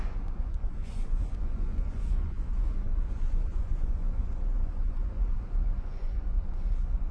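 Strong wind buffeting the phone's microphone over the low rumble of a container ship under way in rough seas.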